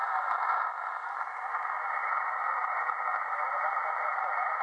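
Shortwave communications receiver playing steady band noise through its speaker: an even hiss with no clear signal, narrowed by the receiver's filter to a thin, mid-pitched band.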